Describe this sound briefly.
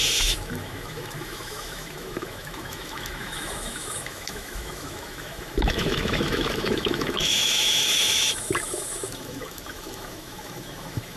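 Scuba regulator breathing heard underwater through a GoPro housing.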